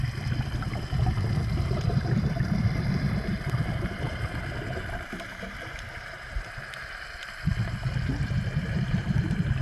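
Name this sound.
scuba bubbles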